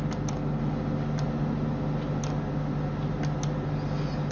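Computer mouse buttons clicking, a handful of separate sharp clicks spaced unevenly, over a steady low hum.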